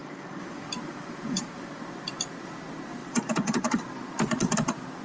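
Computer keyboard typing: a few scattered key presses, then two quick runs of keystrokes about three seconds in, the second run the loudest.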